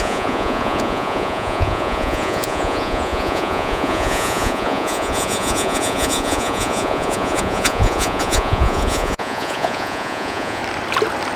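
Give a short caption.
Steady rush of flowing stream water.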